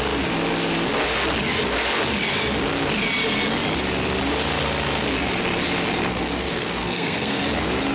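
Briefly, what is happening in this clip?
Monster truck's 1,500-horsepower Merlin 540 V8 engine under hard throttle while being driven.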